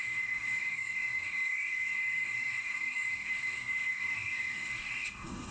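Midea front-load washer's water inlet valve filling the drum, a steady hiss with a high whistle, which cuts off suddenly about five seconds in as the newly replaced water level sensor shuts off the fill. A lower hum follows.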